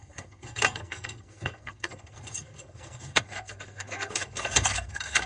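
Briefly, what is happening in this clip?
Irregular clicks, taps and light knocks of hands handling metal brackets, plastic and wiring around a fridge's freezer evaporator coil, over a low hum.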